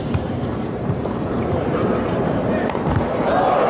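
A tennis ball is struck with a racket once, sharply, about three seconds in, over a low arena crowd murmur. Just after it the crowd noise swells and stays up to the end.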